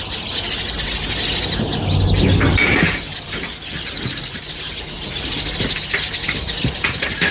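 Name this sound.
ambience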